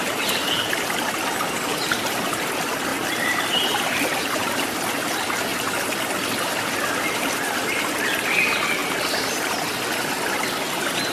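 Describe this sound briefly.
Steady running water, like a trickling stream, with small bright splashes or chirps scattered through it.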